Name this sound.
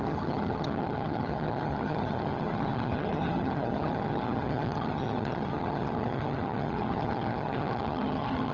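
engine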